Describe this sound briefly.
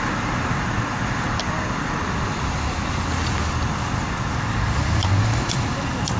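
Road traffic in the background.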